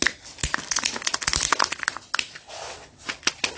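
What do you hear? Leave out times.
Plastic surprise-egg shell crackling and clicking under the fingers as its sealing strip is torn off and the two halves are pulled apart: a dense run of sharp crackles, a few scattered clicks.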